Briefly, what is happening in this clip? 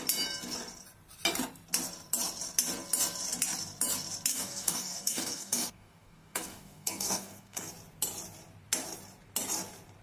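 Metal spoon stirring and scraping peanuts around a metal kadai as they roast, a steady run of scrapes with the nuts rattling and clinking against the pan.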